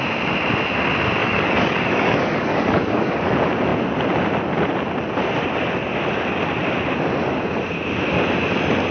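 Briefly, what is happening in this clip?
Wind rushing and buffeting over the microphone of a two-wheeler moving at road speed, with road and engine noise underneath.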